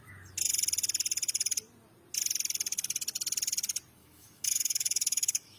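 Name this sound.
songbird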